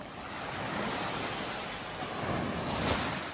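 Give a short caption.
Small sea waves breaking at the shoreline and washing up a sandy beach.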